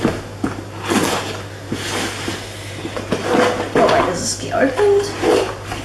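A cardboard box being opened by hand: the lid and flaps scrape, rustle and knock in short irregular bursts, with a few sharper knocks about two-thirds of the way in.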